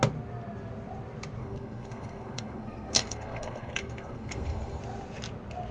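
An egg cracked into a stainless steel bowl: a few short sharp clicks and taps of shell against the metal, the loudest about three seconds in.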